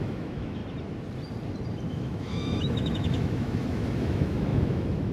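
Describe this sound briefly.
Low waves breaking and washing up a sandy beach, swelling and easing. Birds call over it.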